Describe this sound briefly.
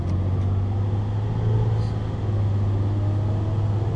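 Interior sound of a New Flyer C40LF natural-gas city bus under way: a steady engine drone with a slowly rising and falling whine from the drivetrain as it pulls along.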